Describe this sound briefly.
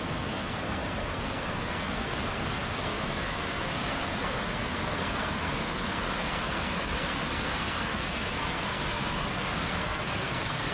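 Waterfall spilling over stone ledges.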